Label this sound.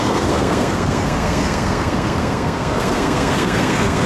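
ocean waves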